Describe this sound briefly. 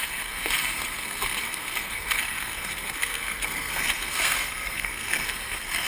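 Steady rush of water and spray along a Musto Skiff's hull as it sails, with wind buffeting the microphone as a low rumble underneath.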